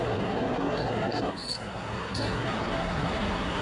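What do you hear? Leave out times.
Steady, faint outdoor background noise, an even hiss.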